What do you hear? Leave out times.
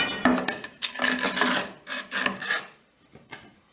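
Steel pry bar and wooden boards knocking and scraping against each other and the machine tool's base as the lever is set under it, with sharp metallic clanks that ring briefly.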